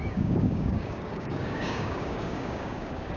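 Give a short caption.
Wind buffeting the microphone over the steady wash of the sea.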